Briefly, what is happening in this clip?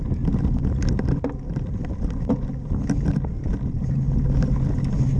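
A cyclocross bike ridden fast over rough grass, heard from an onboard camera: a steady low rumble of tyre and frame vibration mixed with wind buffeting the microphone.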